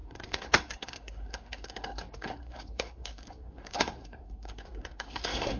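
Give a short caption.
Hands unwrapping and handling small plastic toy pieces and their packaging: crinkling and tearing of plastic film, rustling, and many small clicks and taps of hard plastic.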